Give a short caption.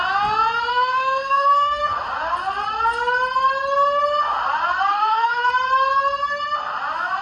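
Simplex 4100U voice evacuation fire alarm speakers sounding a repeating whoop tone, each note a rising sweep.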